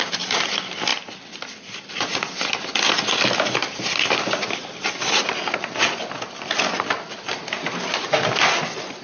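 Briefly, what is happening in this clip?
Kraft paper rustling and crackling as a concertina-folded strip is pulled open, pressed together and creased by hand, with many irregular sharp crackles.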